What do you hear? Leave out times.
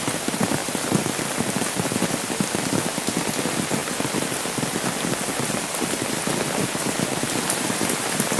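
Steady rain, a dense, even patter of drops on an umbrella held overhead and on the wet paved lane.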